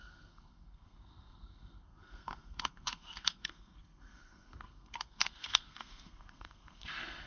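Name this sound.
shotgun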